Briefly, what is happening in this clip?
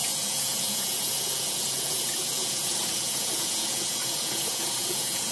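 Kitchen tap running into a stainless steel sink while a hand rinses something under the stream.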